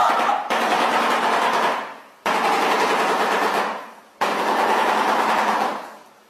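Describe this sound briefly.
Shoebill clattering its bill.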